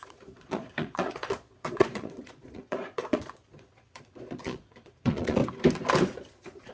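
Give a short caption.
Rummaging through craft supplies: a run of small clicks, rustles and knocks as packets and boxes are handled.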